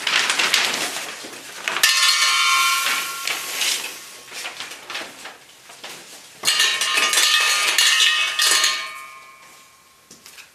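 Draw lots going into a metal trophy cup and being stirred in it: rustling at first, then a sharp metallic clang about two seconds in that rings on. Lighter clinks and rattling follow, and a second stretch of ringing clatter comes around seven seconds in.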